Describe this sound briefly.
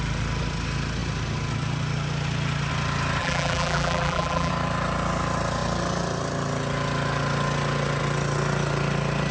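Craftsman gas snowblower engine running steadily while it clears and throws snow.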